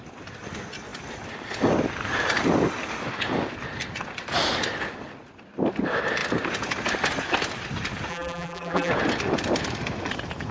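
Polygon Siskiu N9 mountain bike rolling fast down a dirt flow trail: tyres running over the dirt, with the chain and frame rattling over the bumps. Near the middle it goes quiet for a moment, then comes back with a sudden thud.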